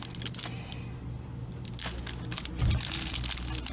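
Crinkling plastic wrap and rattling plastic as a hand rummages in a clear plastic tub of wristbands, with a dull knock about three seconds in.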